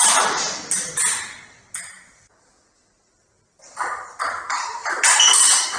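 Table tennis rally: a celluloid-type ball clicking sharply off the paddles and the table in an irregular run of hits. The hits break off for about a second and a half of silence near the middle, then resume.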